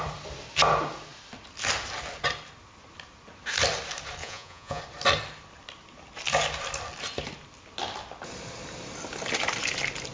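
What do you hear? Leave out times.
A large chef's knife chopping green chili peppers and green onion on a wooden cutting board.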